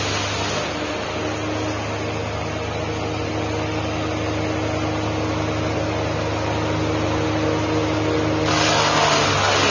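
Diesel engine of a trailer-mounted wood chipper running steadily under power. A broad rush of wood being chipped and blown out of the chute fades about half a second in, leaving mostly the engine hum, and comes back near the end.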